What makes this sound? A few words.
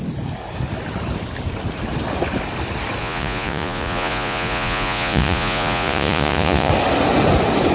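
ocean waves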